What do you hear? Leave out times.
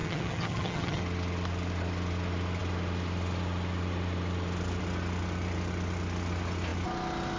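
Blockbuster firewood processor's engine running steadily, its note sagging briefly a few times under load as the saw and splitter work through softwood logs.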